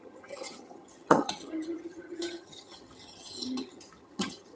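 A utensil stirring curry in a stainless steel pot and knocking against the pot's side: a sharp metallic clank about a second in, another near the end, and lighter scrapes and clinks between.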